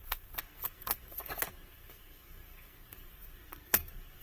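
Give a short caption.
A tarot deck being shuffled by hand.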